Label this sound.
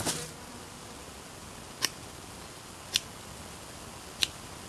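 knife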